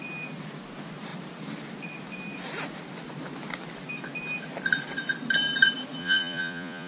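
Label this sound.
beeper collar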